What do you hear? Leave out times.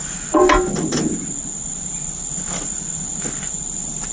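Steady, high-pitched chorus of insects.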